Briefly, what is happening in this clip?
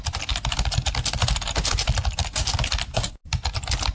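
Rapid, irregular typing clicks on a computer keyboard.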